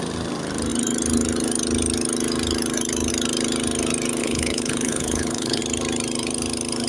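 Honda HS80 tracked snowblower's single-cylinder engine running steadily as the machine works through deep snow. A bit over half a second in, the engine hum grows stronger and then holds steady.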